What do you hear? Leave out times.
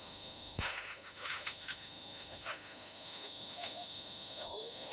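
Dry bamboo sticks and twigs cracking and rustling as they are gathered by hand.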